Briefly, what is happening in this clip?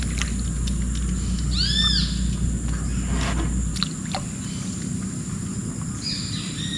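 An animal calling with short, arched, whistle-like notes.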